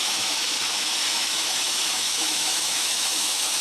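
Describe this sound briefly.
Rural outdoor ambience: a steady high hiss.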